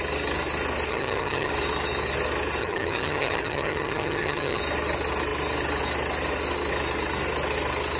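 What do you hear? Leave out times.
Truck-mounted borewell drilling rig running loud and steady, its engine and air compressor driving the drill.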